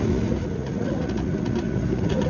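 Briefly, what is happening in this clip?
Formula SAE race car pulling away and accelerating, heard from its nose, its drive note rising in pitch in repeated sweeps over road and wind noise.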